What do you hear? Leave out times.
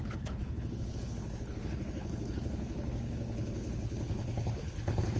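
1924 Moto Guzzi C4V's horizontal single-cylinder engine being spun up by an electric roller starter under its rear wheel, a rapid, steady mechanical chugging.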